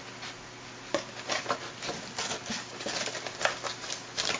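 Small cardboard model-kit box handled and turned over in the hands: irregular light knocks, taps and rubbing on the cardboard.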